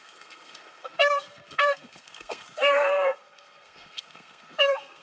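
Beagles baying: two short yelps, a longer drawn-out bay about three seconds in, and another short yelp near the end. This is the hounds giving tongue as they hit a rabbit's scent.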